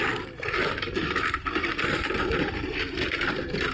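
Footsteps on a bamboo-slat walkway, the slats creaking and crackling underfoot about twice a second as several people walk along it.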